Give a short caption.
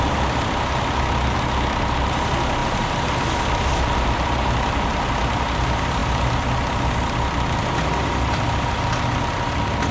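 Cleaning truck's engine running steadily while its hose sprays water: a low engine rumble under a steady hiss, with a thin steady tone running through it.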